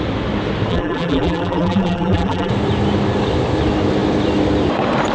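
Outdoor background noise with a steady low hum, and a few sharp clicks near the end.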